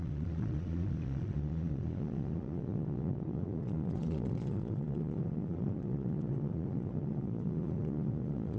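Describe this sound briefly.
Steady cabin noise inside a Boeing 787-9 during the climb after take-off: the deep, even roar of the engines and airflow.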